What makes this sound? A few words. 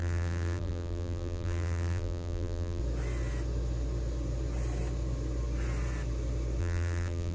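electric motor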